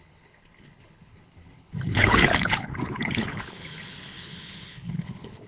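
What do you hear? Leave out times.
A scuba diver breathing through a regulator underwater.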